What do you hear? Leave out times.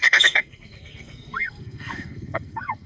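Female grey francolin calling.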